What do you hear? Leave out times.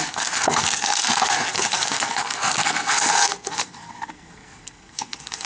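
Wrapped trading-card packs crinkling and rustling against their cardboard box as the box is opened and the packs are pulled out.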